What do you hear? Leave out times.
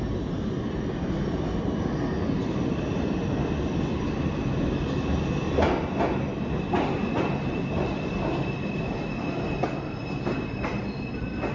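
New York City Subway R142-family train rolling into the station with a constant low rumble from its wheels.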